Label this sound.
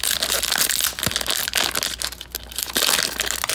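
cellophane wrapper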